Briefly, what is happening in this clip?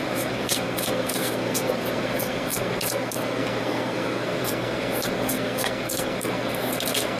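Oracle cards being shuffled by hand: irregular light clicks and slides of card stock against card, over a faint steady room hum.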